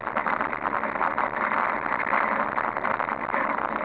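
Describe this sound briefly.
Steady rushing noise of a fixed-gear bicycle riding on asphalt, picked up by a camera mounted on the handlebars: tyres rolling on the road and air over the microphone, unchanging throughout.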